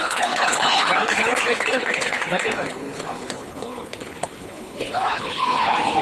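Voices in a sports hall, with scattered sharp clicks of table tennis balls, dense in the first three seconds and sparser after.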